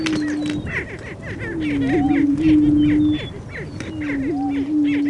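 Male prairie chickens booming on a lek: three long, low moaning notes of a second or more each, over a constant chatter of short high cackles and whoops from other displaying birds.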